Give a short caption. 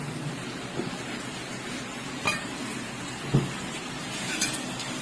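Slices of pork belly sizzling in a grill pan, a steady hiss that eases slowly.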